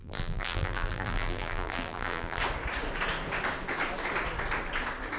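Audience applause: many hands clapping, starting about half a second in and thinning out near the end.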